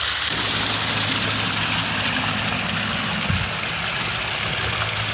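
Small seasonal waterfall trickling and splashing down a rock face into a shallow pool: a steady rush of running water.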